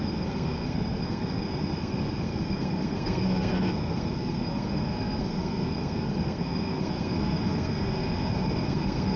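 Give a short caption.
Steady outdoor ambience with machine noise: a constant low drone with several steady whining tones over it. It is background ambience copied onto a track by ambience matching, which widens it to stereo.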